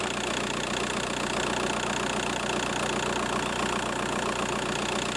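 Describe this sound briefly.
VW Golf Mk4 TDI diesel engine idling steadily, its auxiliary belt running over a newly fitted belt tensioner.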